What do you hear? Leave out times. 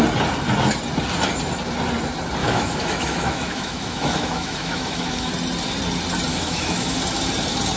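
Large Volvo crawler excavator's diesel engine running under load as its bucket digs through broken rock and loads it into a dump truck, with rocks repeatedly clattering and banging against the steel bucket and truck bed.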